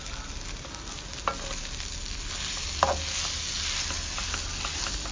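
Shredded chicken floss being stir-fried dry in a nonstick wok: a steady sizzle with a spatula stirring and scraping through it, and a couple of short clicks of the spatula against the pan.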